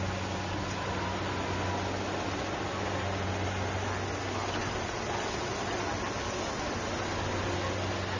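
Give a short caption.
Kubota combine harvester at work cutting rice: its diesel engine and threshing machinery running with a steady low hum.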